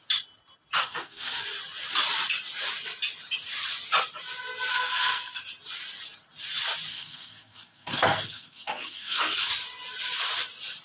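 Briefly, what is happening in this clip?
Metal kitchen utensils and pans clinking and scraping against each other as they are handled at a stove, with a hiss between the clinks.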